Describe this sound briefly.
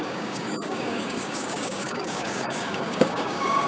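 Steady street traffic noise.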